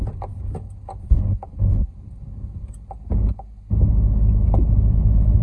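Cabin sound of a second-generation Skoda Octavia driving over a rutted, muddy dirt track: the low rumble of tyres and engine comes in heavy surges, the longest from about four seconds in, with short knocks and rattles from the car jolting over the bumps.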